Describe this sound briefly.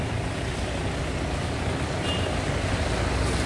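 Mahindra Bolero's diesel engine running steadily at low speed while the SUV wades through a flooded street, with floodwater swishing and splashing around its wheels and body.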